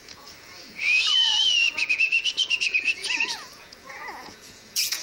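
Chihuahua puppy whining in play: a high-pitched whine about a second in that rises slightly, then breaks into a quick run of short whimpers, about eight a second, followed by a few softer, wavering whimpers. A sharp click near the end.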